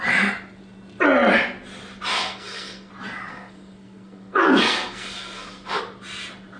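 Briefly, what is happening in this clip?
A man's forceful exhalations and grunts, one per rep of weighted pull-ups. Each is short and drops in pitch, with quicker, softer breaths between them. They come further apart as the set goes on and he strains harder.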